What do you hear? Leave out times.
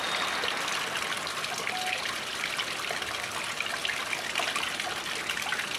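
Small homemade pump-fed rock waterfall, water trickling and splashing down the stones into a shallow pool.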